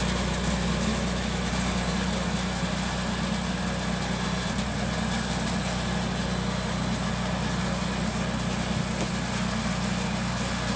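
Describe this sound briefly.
Wood-Mizer LT10 band sawmill's engine running steadily as the saw head is pushed along a Douglas-fir log.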